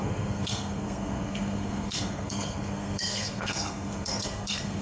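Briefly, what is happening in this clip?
Metal spoon and wooden chopsticks clinking and scraping against ceramic bowls while eating, in sharp scattered clicks. A steady low hum runs underneath.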